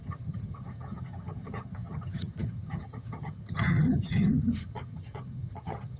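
Felt-tip pen writing on paper: faint, quick scratching strokes. About three and a half seconds in, two short rising voice-like sounds stand out above the writing.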